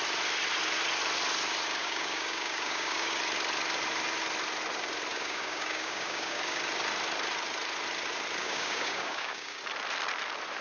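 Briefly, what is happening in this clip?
Go-kart engine running under way in a race, mixed with rushing noise.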